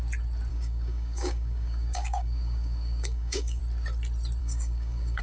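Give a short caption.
Hand-eating at close range: a few scattered soft clicks and smacks of chewing, and of fingers picking rice and food off a banana leaf, over a steady low hum.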